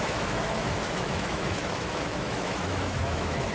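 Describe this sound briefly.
Heavy rain pelting onto a flooded street, a steady dense hiss of drops hitting standing water.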